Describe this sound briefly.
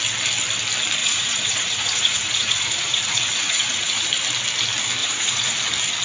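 Masala-coated fish pieces shallow-frying in hot oil in a pan, a steady sizzle with fine crackling.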